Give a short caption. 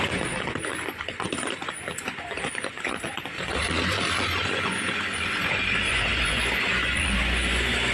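Rain falling steadily.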